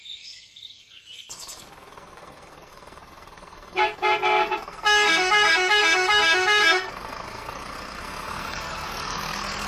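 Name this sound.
truck horn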